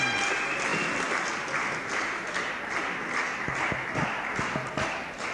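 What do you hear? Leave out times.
Spectators applauding.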